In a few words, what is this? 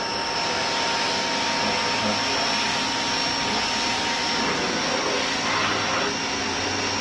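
vacuum cleaner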